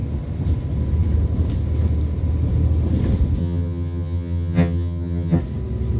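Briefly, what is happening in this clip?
City bus cabin on the move: a steady low engine and road rumble, with a faint steady whine and a few sharp knocks and rattles here and there.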